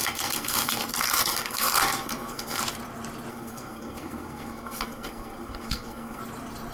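Foil wrapper of a Pokémon trading-card booster pack crinkling as it is handled and opened, with a sharp snap about two seconds in. The crinkling stops about three seconds in, and after it come a couple of light clicks of the cards being handled.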